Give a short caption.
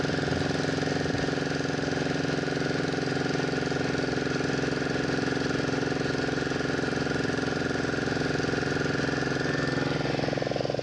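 The engine of a wooden motorboat running steadily under way, a constant droning note with water rushing along the hull.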